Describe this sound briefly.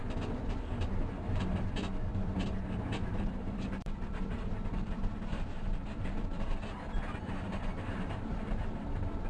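Hino RK8 260 bus under way, its engine and road noise heard steadily inside the cabin. A horn sounds in short blasts.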